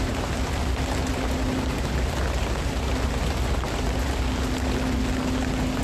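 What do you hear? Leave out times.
Steady rain falling on garden plants, with scattered sharper drop hits.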